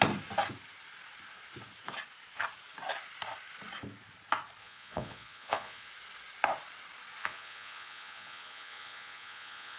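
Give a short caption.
Minced meat, onions and spices frying in a pan with a steady sizzle, while a metal spoon stirs and scrapes, clinking and knocking against the pan.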